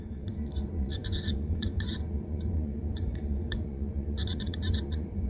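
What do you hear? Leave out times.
Piezo speaker from a carbon monoxide detector, driven by a frequency generator at a low frequency, giving faint, irregular clicks and ticks in short clusters. The drive is too weak and too low for a clear tone.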